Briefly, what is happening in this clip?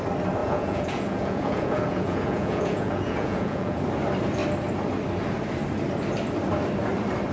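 Clay-processing machinery running, with a belt conveyor carrying lumps of clay.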